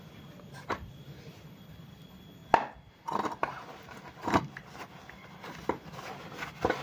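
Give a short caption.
A cloth rag rubbing and wiping over a scooter's kick-starter gears and the inside of the crankcase cover, wiping off excess oil, in irregular scuffing strokes.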